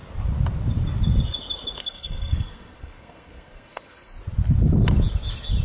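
Wind buffeting the microphone in gusts, strongest a little past halfway, while a small bird sings two high, thin trills.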